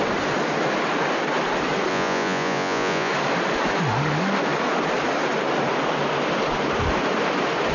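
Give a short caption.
Creek water rushing and splashing over rocks, a steady even wash.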